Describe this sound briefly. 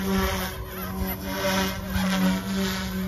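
Mikado Logo 200 electric RC helicopter flying aerobatics: a steady motor-and-rotor drone whose pitch wavers as it manoeuvres, with repeated swishing surges of the rotor blades.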